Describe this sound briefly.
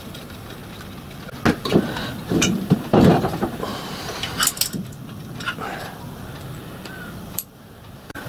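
Hand tools working nuts, bolts and plates on a miniature steam locomotive's metal frame during strip-down: scattered sharp metal clicks, clinks and knocks.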